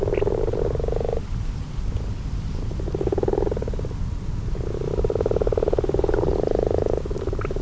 Malton, UK - frogs and toads ...
common frogs and common toads ... xlr sass on tripod to zoom h5 ... time edited unattended extended recording ...
England, United Kingdom, 12 March